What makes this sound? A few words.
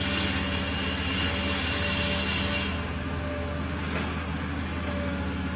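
excavator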